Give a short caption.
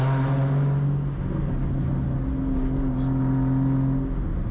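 Straight-piped MKIV Toyota Supra's 2JZ straight-six, heard from inside the cabin, pulling through the gears. The engine note climbs, drops sharply at each upshift, and holds steady while cruising.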